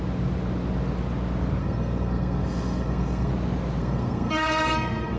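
A vehicle horn sounds one short toot, about half a second long, near the end, over a steady low hum of street traffic.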